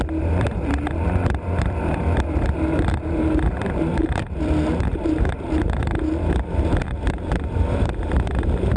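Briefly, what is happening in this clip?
Vintage three-point racing hydroplane under way at racing speed: its Alfa Romeo Autodelta 2.5 V6 engine runs hard under heavy wind rush and hull-on-water noise.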